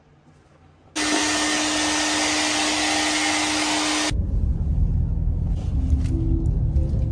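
Handheld hair dryer blowing with a steady hum, switching in abruptly about a second in and cutting off about three seconds later. A low rumble of a car cabin follows.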